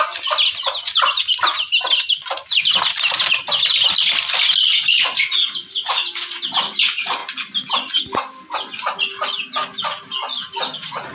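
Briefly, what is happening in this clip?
Young chickens peeping rapidly and continuously, with scuffling and some wing flapping.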